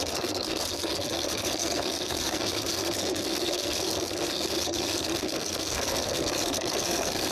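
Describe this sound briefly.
Mountain bike riding fast over a dirt forest track: a steady rushing noise with frequent small rattles and knocks from the rough surface.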